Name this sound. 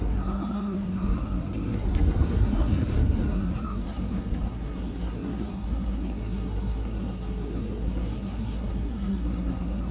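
excavator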